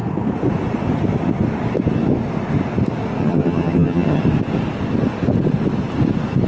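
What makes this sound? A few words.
ambient rumble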